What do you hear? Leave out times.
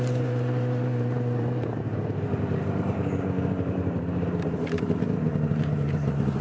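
Snowmobile engine running, heard from on board. Its pitch drops and climbs again a few times as the speed changes, under a steady rush of wind and snow, with a few sharp knocks.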